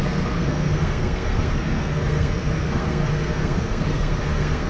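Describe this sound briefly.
Cabin noise inside a Boeing 787-10 as it taxis: a steady low hum from the engines and cabin air, with a faint steady whine over it.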